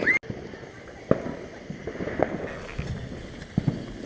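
Consumer fireworks going off: a steady hiss with several sharp, irregular pops and cracks.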